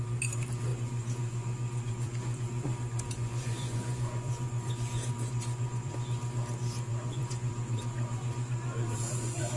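A steady low hum with a fast flutter, over faint clicks of a fork against a plate and quiet chewing of a mouthful of rice noodles.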